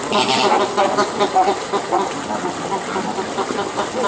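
Flock of flamingos calling: a continuous low chatter of many short, overlapping calls.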